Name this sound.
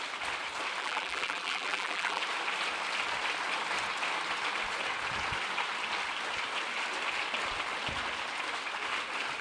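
applause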